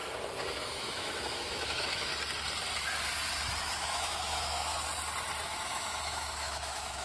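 Lionel O-gauge model train running on its metal track: a steady rushing rattle of wheels on rails that swells about one and a half seconds in as the train draws near.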